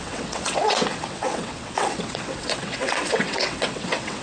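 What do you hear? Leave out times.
Three-week-old Airedale terrier puppies giving short squeaks and whimpers while the mother dog licks them, with wet licking and smacking clicks throughout.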